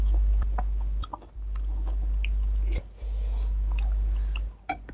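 Close-up chewing and wet mouth clicks from a man eating rice and meat by hand, faint, over a low hum that cuts out and comes back several times.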